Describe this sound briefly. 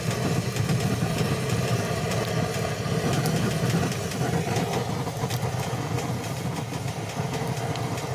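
Wood fire burning in a wood stove: a steady low rumbling roar of the flames, with a few sharp crackles from the burning logs.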